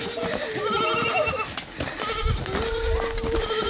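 A herd of goats bleating: several quavering calls overlap, then one long, level bleat is held for over a second in the second half.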